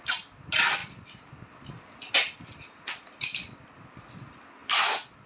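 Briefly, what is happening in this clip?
Plastic packing tape pulled off its roll in short rips, about twenty at irregular spacing, as a cardboard box is taped shut.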